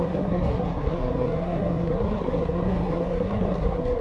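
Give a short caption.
Detroit Diesel 12V-71 two-stroke V12 diesel in a Kenworth W900A running steadily at cruising speed, its exhaust note coming through the open twin stacks. The pitch holds steady.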